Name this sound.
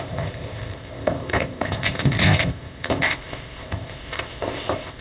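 door lock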